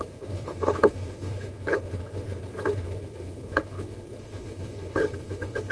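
Great tits pecking and hopping about a wooden bird-feeder tray: irregular light taps and knocks of beaks and feet on the wood, over a low steady hum.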